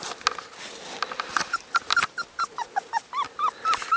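A month-old Cane Corso puppy whimpering: a quick run of short, high, arching cries, about four a second, starting about a second in and growing louder.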